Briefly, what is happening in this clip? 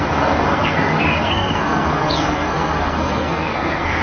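Small songbirds chirping and calling many times in short, high notes, with a brief high trill now and then.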